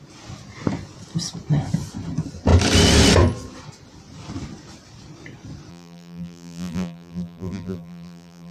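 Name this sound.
sewing machine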